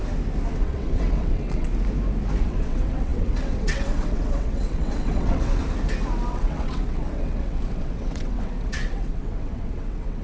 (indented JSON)
{
  "title": "Outside the Supermarket, Great Malvern, Worcestershire, UK - Supermarket",
  "date": "2019-11-09 10:42:00",
  "description": "A typical day outside the supermarket. Shopping trollies, people, sliding doors of the supermarket, distant sounds of the large car park.\nMixPre 6 II with 2 x Sennheiser MKH 8020s",
  "latitude": "52.11",
  "longitude": "-2.33",
  "altitude": "135",
  "timezone": "Europe/London"
}